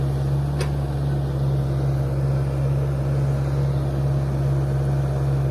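Diesel engines of a Hitachi excavator and an Isuzu Elf dump truck running with a steady low drone while the excavator loads fill soil into the truck, with one faint short click about half a second in.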